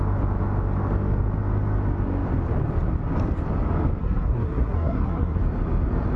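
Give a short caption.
Motorcycle engine running steadily while riding, a continuous drone mixed with wind and road rush.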